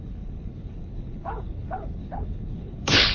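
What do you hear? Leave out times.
A steady low rumble.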